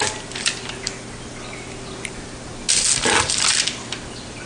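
A metal serving utensil clinking and scraping on aluminium foil and a plate as fish and vegetables are served: a few light clicks near the start, then a short cluster of scrapes and taps about three seconds in.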